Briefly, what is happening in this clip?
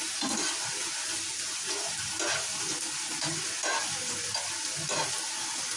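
Jalebi batter spirals deep-frying in hot oil in a kadhai, a steady sizzle.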